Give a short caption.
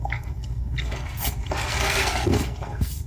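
A person sipping and swallowing a drink close to the microphone.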